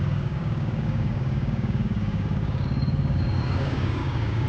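Small motorbike engine running steadily at low speed.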